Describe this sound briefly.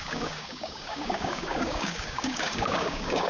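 Kayak paddling: a Magellan double-bladed paddle dipping and stroking through the water in irregular splashes.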